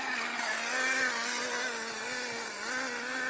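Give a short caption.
Radio-controlled truck's motor buzzing under throttle. Its pitch holds fairly even, with brief dips as the throttle eases.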